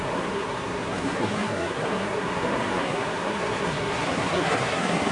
WATRWave General Waves Hitting A Cliff 01 JOAO ARAUJO PL
Recorded in Cascais, Portugal.
Edited and de-noised.
Use it for whatever you need.